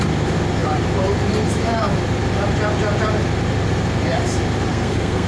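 Steady hum of running fans, with faint voices talking in the background.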